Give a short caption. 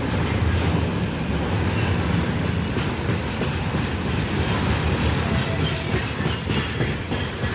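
Freight train wagons (tank cars, container flatcars and open gondolas) rolling past close by: a loud, steady rumble of steel wheels on the rails, with wheels clacking over the rail joints.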